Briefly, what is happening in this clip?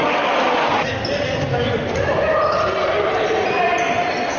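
Indoor futsal play in an echoing sports hall: the ball being kicked and bouncing on the wooden court, shoes squeaking in short high chirps, and players and spectators calling out indistinctly.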